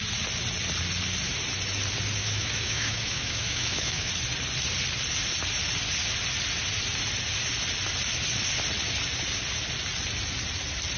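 Steak and meat pieces sizzling over hot coals: a steady hiss with a few faint pops.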